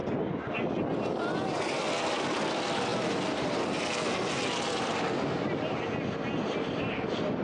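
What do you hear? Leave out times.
A pack of NASCAR Xfinity Series stock cars passing at full racing speed, many V8 engines at once, their pitch sliding down as the cars go by. The sound swells in two long waves.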